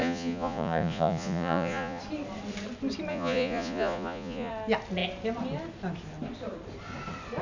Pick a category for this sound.
Soundscapes > Urban